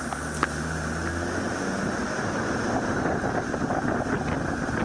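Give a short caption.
Land Rover Defender on the move through a wet, flooded lane: a steady rush of wind and water noise on the outside-mounted microphone, with the engine note coming and going and changing pitch in steps.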